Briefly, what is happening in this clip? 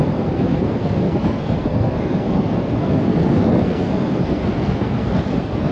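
Steady road and wind noise from a moving car: an even low rumble with no engine note or other distinct sound standing out.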